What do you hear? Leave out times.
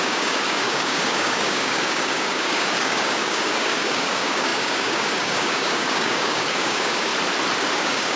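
Shallow river water running over a bed of pebbles and cobbles: a steady rushing ripple with no breaks.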